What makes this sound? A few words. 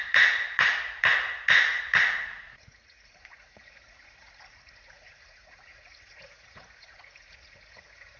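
tool strikes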